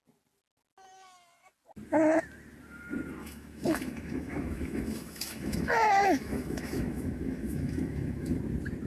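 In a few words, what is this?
baby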